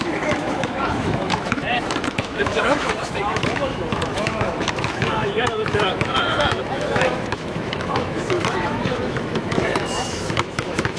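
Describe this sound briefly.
Basketball bouncing and being dribbled on a hard outdoor court, a scatter of sharp knocks, over people talking in the background.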